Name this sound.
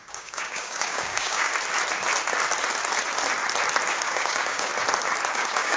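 applause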